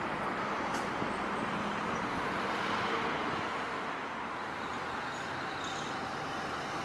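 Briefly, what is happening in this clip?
Steady city street ambience.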